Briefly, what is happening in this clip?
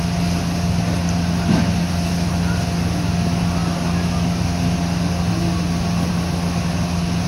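Steady low hum of a running machine, unchanging throughout, with a faint thin tone above it.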